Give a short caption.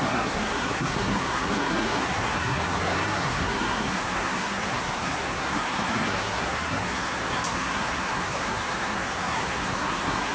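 Norfolk Southern train rolling past.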